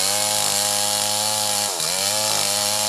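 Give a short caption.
Stihl 381 two-stroke chainsaw running at full throttle while ripping lengthwise through a red meranti log, with brief dips in revs as the chain bites.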